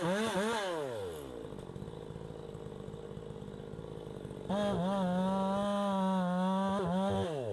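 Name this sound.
chainsaw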